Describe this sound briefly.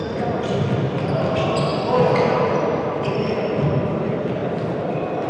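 Indoor futsal game on a sports-hall court: shoes squeaking on the floor, the ball being kicked.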